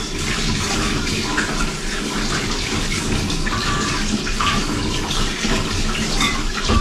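Water running steadily from a kitchen tap while hand-mixer beaters are washed under it, with a few knocks and clinks from handling them in the sink.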